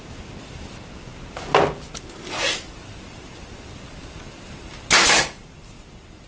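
Pneumatic nailer firing twice, a sharp shot about two seconds in and a louder double shot about five seconds in, with a softer noise between them.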